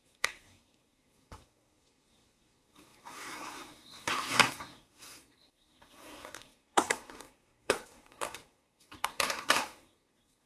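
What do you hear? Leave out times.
Tabletop handling sounds while preparing food: sharp clinks and clicks and rustling bursts from sauce packets, small stainless steel cups and a plastic food container.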